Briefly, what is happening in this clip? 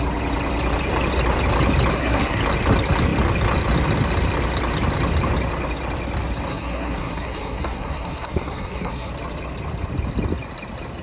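Scania R420 truck's diesel engine idling steadily.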